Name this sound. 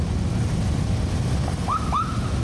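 police siren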